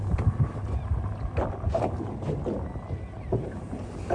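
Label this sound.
wind and water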